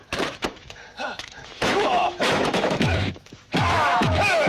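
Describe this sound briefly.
A run of thuds and knocks with groaning, voice-like sounds between them.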